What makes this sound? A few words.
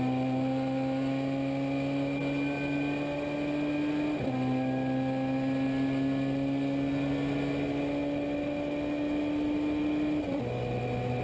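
race car engine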